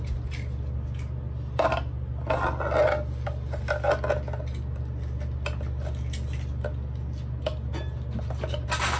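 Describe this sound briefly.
Toy kitchen pots, pans and utensils being handled during pretend cooking.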